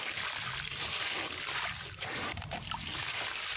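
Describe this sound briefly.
Chunks of dry dirt crumbled by hand into a tub of water: crumbs pattering and splashing into the water, with sloshing as the hands work. It swells and eases with each handful, with a few short lulls.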